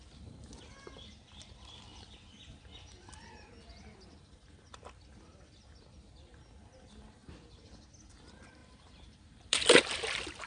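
Cast net and fish being handled by hand: quiet, with faint bird chirps, then a loud rustling burst lasting about a second near the end.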